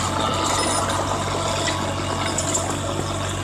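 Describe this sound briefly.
Diesel tractor engine running steadily under load while driving a rotary tiller through dry soil.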